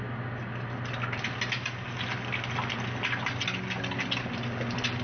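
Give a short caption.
Eggs frying in hot oil in an enamelled cast-iron skillet.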